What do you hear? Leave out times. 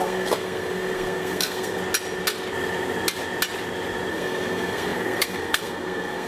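A metal spatula striking a wok during stir-frying of noodles: many sharp, irregular metallic clanks over a steady hum.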